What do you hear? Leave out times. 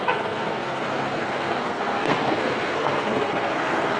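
Aerial fireworks bursting with sharp bangs over a dense, continuous crackle, while several car horns honk and hold long steady notes through it.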